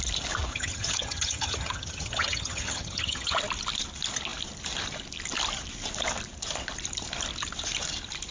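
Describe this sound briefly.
Cauliflower florets being washed by hand in a steel bowl of water: splashing, sloshing and dripping.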